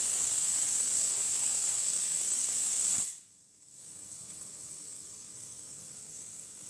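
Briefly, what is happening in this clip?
Steam hissing steadily and loudly.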